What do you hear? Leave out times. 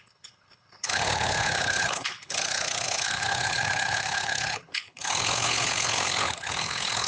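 Electric domestic sewing machine stitching in short runs, stopping and starting several times, with a steady motor whine while it runs.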